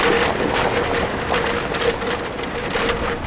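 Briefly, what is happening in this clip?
Vehicle driving over a rough, rutted dirt road: tyres crunching on dirt and gravel, the body knocking and rattling over the bumps, with a steady hum beneath.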